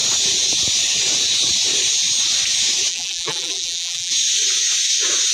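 Steady high-pitched drone of forest insects, with a single faint click about three seconds in.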